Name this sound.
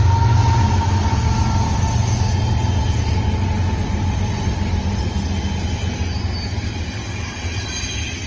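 freight train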